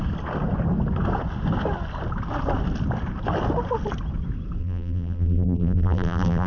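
Wind rumbling on the microphone aboard a fishing kayak on open water, with two stretches of louder hiss about a second in and again about five and a half seconds in.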